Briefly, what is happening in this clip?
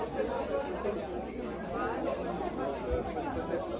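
Busy restaurant dining-room chatter: many voices talking over one another in a large room.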